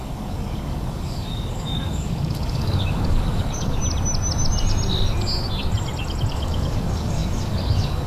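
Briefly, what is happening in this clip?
Outdoor ambience of wind on the microphone, with small birds chirping in short trills.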